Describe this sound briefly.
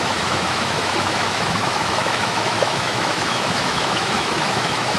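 Waterfall in flood: a steady, even rush of churning white water.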